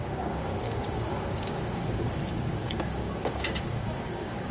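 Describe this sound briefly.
Steady low vehicle rumble, with scattered small metallic clicks of pliers and crimp terminals being worked on wires.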